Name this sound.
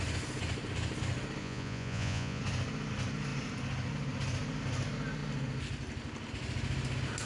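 engine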